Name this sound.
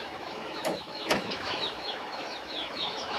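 white-eye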